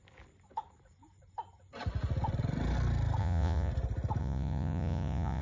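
Motorcycle engine starting about one and a half seconds in, swelling as it pulls away and then running steadily close by.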